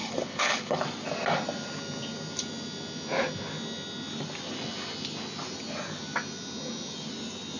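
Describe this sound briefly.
Electric toothbrush buzzing steadily while teeth are brushed.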